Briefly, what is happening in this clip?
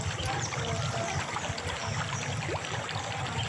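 Water trickling steadily, with scattered short high chirps over it.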